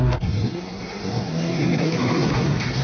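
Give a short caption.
Ford Ranger pickup's engine driven hard off-road.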